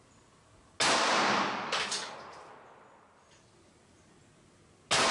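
Two shots from a Glock 43 pistol firing 9mm +P rounds, about four seconds apart: the first about half a second in, the second near the end. Each is a sharp crack that rings off over about a second, and a few lighter clicks follow the first.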